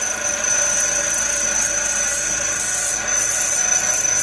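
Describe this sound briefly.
Milling machine spindle running with a twist drill cutting through a bearing flange, drilling the bolt holes on a pitch circle; a steady machine whine with a high tone over it.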